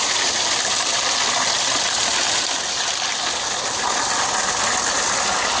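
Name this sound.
flowing water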